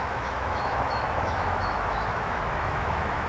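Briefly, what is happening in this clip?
Honeybees humming steadily around an opened wooden hive as a brood frame covered in bees is lowered back into the box.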